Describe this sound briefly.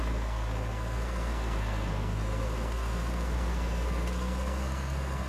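Renault Duster 4x4's engine pulling in low gear through a river crossing and up the bank.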